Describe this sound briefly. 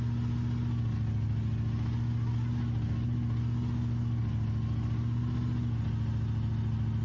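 Old Ford truck's engine running loud and steady at a held speed, its pitch rising a little and settling back several times.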